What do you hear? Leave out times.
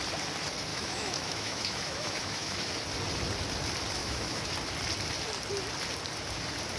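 Steady rain falling on garden plants and puddled ground, an even wash of sound without pause.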